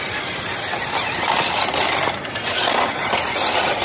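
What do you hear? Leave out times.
WPL C24 1/16-scale RC crawler's electric motor and gearbox whining as it drives, the pitch wavering up and down with the throttle. Scattered sharp knocks and clicks run through it.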